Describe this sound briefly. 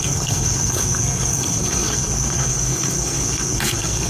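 Insects chirring steadily in one high band.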